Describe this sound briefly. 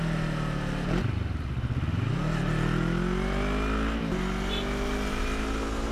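Yamaha MT-25/MT-03 parallel-twin engine through an open "hole" exhaust, heard on board while riding.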